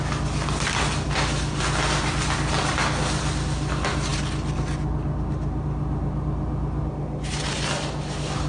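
Georgia-Pacific enMotion touchless paper towel dispenser running to feed out a towel, with a rushing sound and several sharp clicks from the mechanism. It stops about four and a half seconds in. Near the end comes a short rustle as the paper towel is pulled off.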